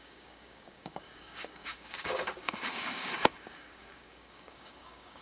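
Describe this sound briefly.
Handling noise as the camera is moved.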